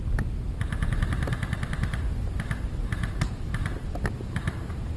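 Airsoft gun fire: a quick burst of rapid sharp clicks about a second in, lasting just over a second, followed by a few scattered single clicks, over a low rumble.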